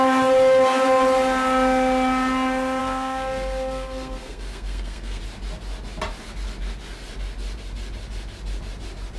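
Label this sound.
sander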